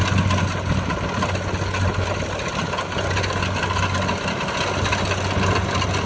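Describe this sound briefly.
Kubota DC70 rice combine harvester's diesel engine and threshing gear running as it cuts flattened rice.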